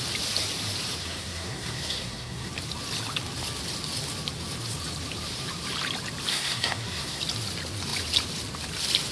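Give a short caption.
Hand-weeding in a rice paddy: irregular faint rustling and plucking as grass is pulled from among the rice plants, with scattered small sharp crackles and splashes.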